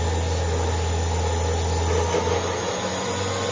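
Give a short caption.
Vertical machining center's spindle running unloaded at speed, a steady mechanical hum with a strong low drone.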